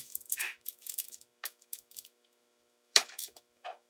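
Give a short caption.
Small magnetic balls clicking and rattling together as they are handled and snapped into place, in irregular clicks and short clusters.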